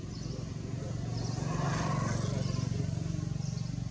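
A motor vehicle engine passing nearby: a low hum that swells to its loudest about two seconds in, then eases off. Short high chirps repeat about once a second behind it.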